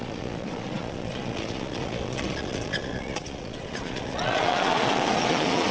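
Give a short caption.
Arena crowd noise around a badminton court. The crowd quietens during a rally, with a few sharp racket hits and shoe squeaks.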